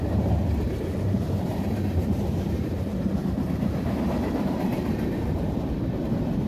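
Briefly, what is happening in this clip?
Fully loaded freight cars, tank cars and covered hoppers, rolling past on steel rails: a steady heavy rumble of wheels on track with a continuous clicking over the rail joints.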